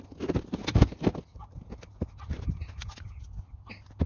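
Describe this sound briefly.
Liquid poured from plastic jugs into a plastic spray bottle and a small measuring cup, with the jugs and bottles knocked and set down on the wooden floor in scattered knocks.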